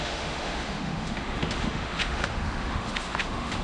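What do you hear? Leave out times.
Crinkling and crackling of a thin plastic food packet handled while walking, many short crackles over a steady low rumble.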